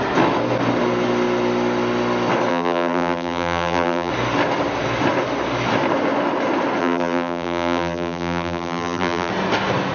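QTF4-25 hydraulic concrete block-making machine running: a loud, steady clattering machine noise with scattered metallic clanks, and a hum lasting about a second and a half, starting about half a second in.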